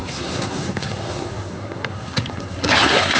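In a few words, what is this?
fish splashing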